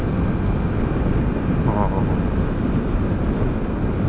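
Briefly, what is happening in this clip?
Yamaha YB125SP's 125 cc single-cylinder four-stroke engine running at steady cruising speed, mixed with heavy wind rushing over the camera microphone.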